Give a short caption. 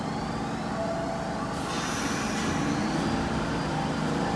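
New York City subway train rumbling into the station through the tunnel, growing louder.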